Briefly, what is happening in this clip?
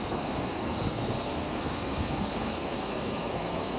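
Steady high-pitched drone of a summer cicada chorus in the trees, unbroken and even in level.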